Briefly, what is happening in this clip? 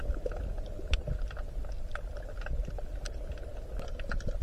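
Underwater sound picked up by a submerged camera: a muffled low rumble of moving water with many scattered sharp clicks and crackles.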